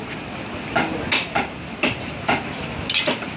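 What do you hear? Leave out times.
Butcher's knife working a side of beef on a wooden log chopping block.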